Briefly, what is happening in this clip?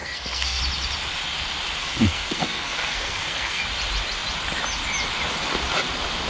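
Outdoor woodland ambience.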